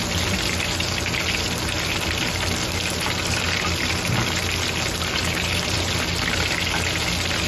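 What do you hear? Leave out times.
Breaded chicken deep-frying in oil in a cast-iron skillet: a steady bubbling sizzle and crackle.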